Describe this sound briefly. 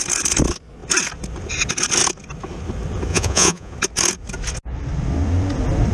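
Metal hand tools clinking and scraping in short, irregular bursts, over a steady low rumble.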